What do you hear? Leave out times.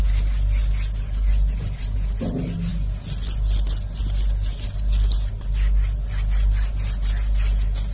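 Hands rubbing together and brushing right up against a handheld recorder's microphones, a run of quick swishing strokes over a steady low hum.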